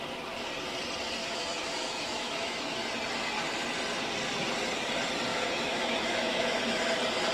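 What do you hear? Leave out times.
Maunsell S15 steam locomotive No. 847 and its carriages rolling slowly into the platform, the sound growing steadily louder as the train approaches.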